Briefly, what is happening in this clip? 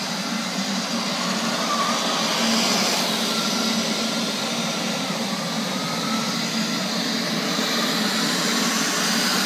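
Robot vacuum cleaner running: the steady whir of its suction fan and brushes as it drives across the floor, swelling a little now and then, with faint high tones that rise and fall at times.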